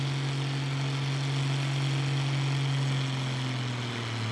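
Allis-Chalmers farm tractor's engine running at a steady, held speed while pulling a weight-transfer sled slowly, kept below the class's 8 mph limit. About three seconds in, the engine speed drops slightly.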